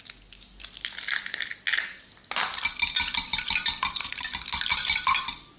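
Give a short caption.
Eggs being cracked and beaten with a wire whisk in a glass measuring jug. Scattered knocks and taps on the glass come first.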